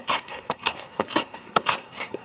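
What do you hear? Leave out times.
Long-handled iron digging blade jabbing repeatedly into hard, dry soil among tree roots.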